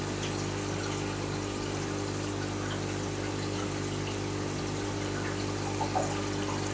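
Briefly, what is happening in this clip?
Reef aquarium's water circulation running: a steady trickle and splash of moving water over a constant low pump hum, with a few faint bubbly crackles.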